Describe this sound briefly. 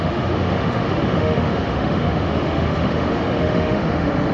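Steady city traffic noise, a continuous rumble of passing vehicles.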